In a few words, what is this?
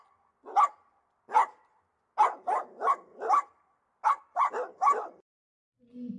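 dog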